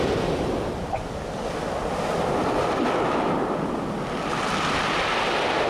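Sea surf breaking and washing over a shingle beach of rounded pebbles, swelling and easing in a steady rush, with wind buffeting the microphone. Two brief, sharper sounds stand out, about a second in and again about three seconds in.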